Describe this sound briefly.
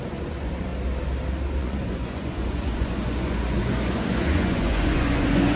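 Traffic on a wet road.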